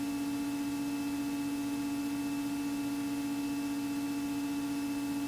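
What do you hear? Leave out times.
Steady electrical hum with a constant hiss, unchanging throughout, in the Beechcraft Bonanza's cockpit audio.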